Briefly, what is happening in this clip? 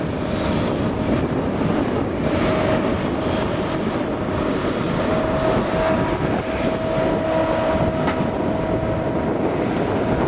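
Madill 2250 tracked logging machine running steadily as it works: a continuous diesel engine drone with a steady high whine on top.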